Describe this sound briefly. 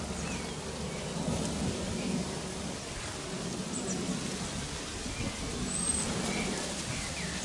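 Garden ambience: a steady background hiss with scattered faint, short chirps and calls of small songbirds.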